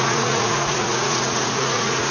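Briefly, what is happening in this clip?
Many honeybees buzzing at a busy hive entrance: a steady hum.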